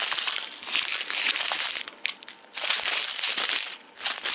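Clear plastic bags of resin diamond-painting drills crinkling as they are handled and shuffled, in several bursts with short pauses between.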